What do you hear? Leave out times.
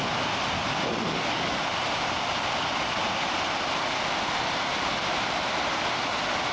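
San Rafael Falls, a large waterfall, pouring over a cliff: a loud, steady, even rush of falling water and spray.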